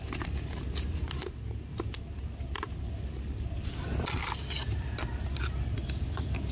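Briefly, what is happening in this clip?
Hard plastic toy train track pieces clicking and knocking as they are handled and fitted together, a few sharp clicks spread through.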